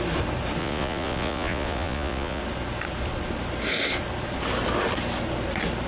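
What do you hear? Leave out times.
Hockey trading cards being flipped through by hand: soft slides and flicks of card against card.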